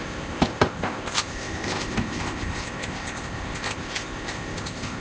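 Paper packaging being handled and unfolded by hand, with scattered crinkles and sharp clicks from the small metal part inside, over a steady background hum.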